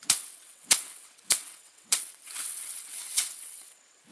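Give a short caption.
Hand threshing.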